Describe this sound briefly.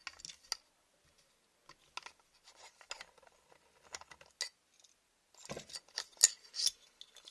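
Scattered clicks, taps and light knocks of an airsoft gearbox and its plastic receiver being handled on a work mat, metal and plastic parts knocking together.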